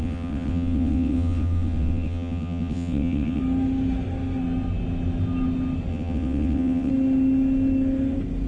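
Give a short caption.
Volvo excavator's diesel engine and hydraulics working steadily, heard from inside the cab, as it digs and swings loaded buckets of sand over a dump truck.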